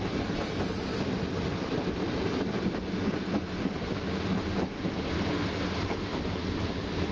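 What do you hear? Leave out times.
A passenger train rolling along the track, heard from inside the coach: a steady rumble of wheels on rail with a clickety-clack over the rail joints.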